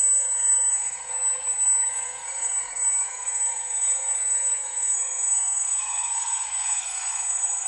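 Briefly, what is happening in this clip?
Whine of a radio-controlled skid-steer loader model's electric hydraulic pump and drive motors, with a steady high tone and a lower pitch that sags and recovers several times as the loader works.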